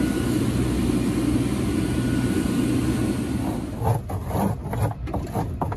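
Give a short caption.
A boat's engine running steadily under way, a low rumble mixed with wind and water noise.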